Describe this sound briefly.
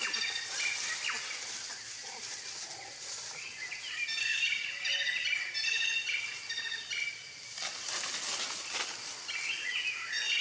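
Forest birds chirping and twittering in three short bouts of quick high notes, with a few sharp clicks.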